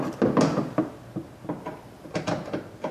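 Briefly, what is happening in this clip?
Irregular clicks and knocks as a socket on an extension is worked up behind a car's plastic inner fender liner to reach a 10 mm bolt.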